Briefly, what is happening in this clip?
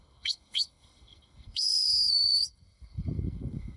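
Shepherd's whistle commands to a working sheepdog: two pairs of short rising peeps.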